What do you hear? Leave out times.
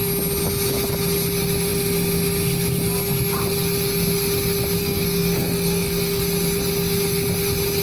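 CNC engraving machine's spindle running at constant high speed, a loud, steady whine, as the cutter engraves lettering into an aluminium composite panel, with a few faint ticks.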